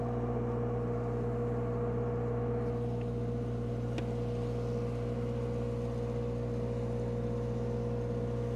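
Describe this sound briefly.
Engine-driven welder running steadily at high idle.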